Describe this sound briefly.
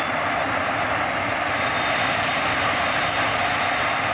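Jet engine of a jet-powered semi truck running steadily while the truck stands still, with fuel flames firing from its exhaust stacks.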